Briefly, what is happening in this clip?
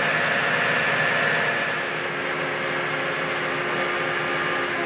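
Mobile crane's diesel engine running steadily under load, with a hum of several steady tones.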